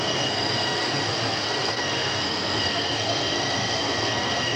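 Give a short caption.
A-4 Skyhawk's J52 turbojet running steadily.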